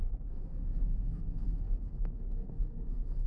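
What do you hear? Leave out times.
Moving road vehicle: steady road noise with a heavy low rumble of wind buffeting, heard from a side window.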